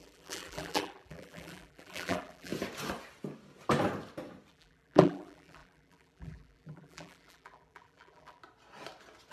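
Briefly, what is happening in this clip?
A mini tripod's packaging being handled and opened by hand: irregular scraping, rubbing and rustling in bursts.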